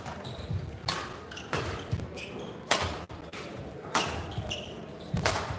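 Badminton rally: sharp cracks of rackets hitting the shuttlecock about once every second and a quarter, with duller thuds of players' feet on the court between the hits.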